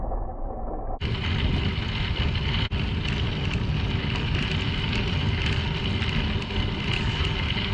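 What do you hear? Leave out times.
Steady rumble of bicycle tyres rolling over a crushed-limestone trail, mixed with wind on the microphone.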